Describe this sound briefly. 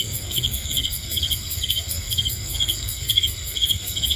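Night insects calling.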